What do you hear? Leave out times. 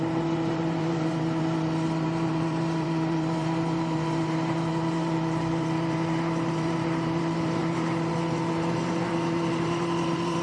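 Steady drone of engines and road noise at cruising speed, heard inside a car's cabin while a Suzuki GSX-R600 sportbike runs alongside.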